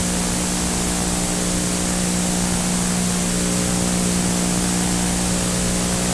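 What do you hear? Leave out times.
Steady hiss with a constant low electrical hum and buzz, unchanging throughout: the background noise of an old recording with no other sound on it.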